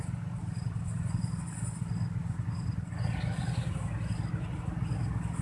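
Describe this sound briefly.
Insects chirping.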